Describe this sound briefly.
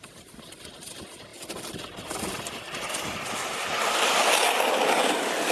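Plastic sled sliding over packed snow.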